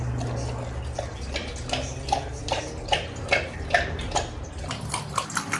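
Great Dane lapping water from a stainless steel bowl: a regular run of wet laps, about two or three a second, quickening to about four or five a second near the end. Under them is a low steady hum that fades out about four and a half seconds in.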